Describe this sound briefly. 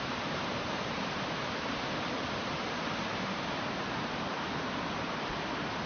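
Rushing water of a shallow, boulder-strewn stream tumbling over small cascades.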